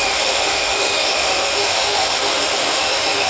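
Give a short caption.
Hoover CA232 front-loading washing machine spinning: a steady motor and drum noise with a whine that rises slowly in pitch and gets a little louder as the drum gathers speed.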